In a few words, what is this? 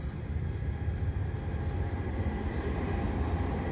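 freight train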